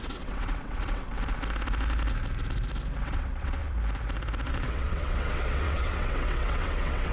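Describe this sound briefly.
Dense noise soundtrack.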